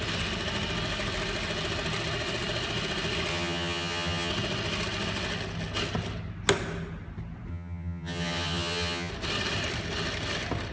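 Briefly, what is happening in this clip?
Sakura Stitch single-needle industrial sewing machine stitching at a steady speed in two runs.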